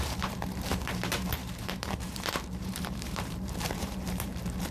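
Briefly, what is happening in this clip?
Plastic bubble wrap being twisted and squeezed by hand.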